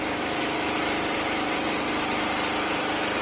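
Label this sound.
fire engine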